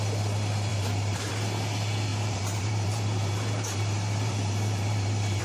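Heavy railway track-laying machinery running, a steady low engine drone with a few faint clicks.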